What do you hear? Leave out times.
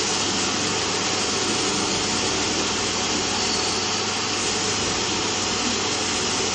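Hot air rework station blowing a steady rush of air through its nozzle, with a low hum underneath, while it heats a QFN64 chip to reflow the solder.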